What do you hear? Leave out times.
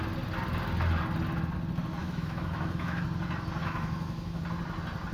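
Small petrol engine of a mini concrete mixer running steadily, driving the drum through a double pulley belt reduction.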